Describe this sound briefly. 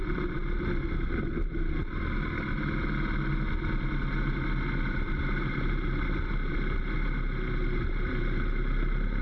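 A motorcycle being ridden at a steady road speed: the engine running under the rush of wind and road noise, heard from on the bike.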